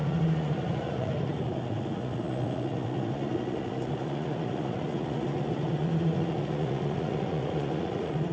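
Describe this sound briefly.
Scania CL94UB city bus heard from inside the cabin.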